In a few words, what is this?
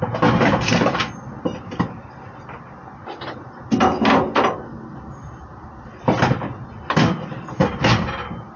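handling noise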